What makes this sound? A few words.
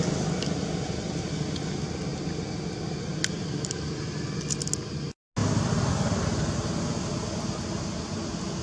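background noise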